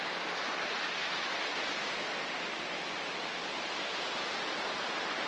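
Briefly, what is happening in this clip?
Surf breaking on a sandy shore.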